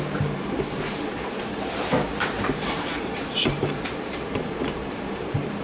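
Scattered light knocks and clicks from handling at a lectern, picked up by its microphones over room tone. The two loudest come about one and a half seconds in and just under three and a half seconds in.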